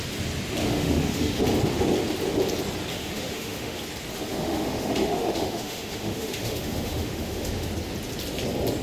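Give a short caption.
Rain falling steadily, with single drops heard, under a thunderstorm.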